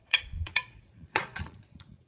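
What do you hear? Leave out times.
Metal spoon clinking and scraping against an aluminium pot and a porcelain plate as cooked chicken pieces are served out.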